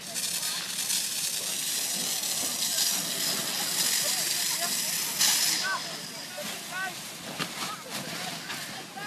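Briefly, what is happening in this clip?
Fire hose jet spraying water onto a burning fishing boat.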